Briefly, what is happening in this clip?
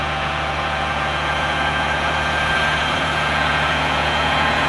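A heavy diesel engine runs steadily with a low, even hum.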